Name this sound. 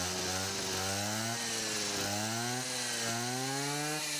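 brush cutter engine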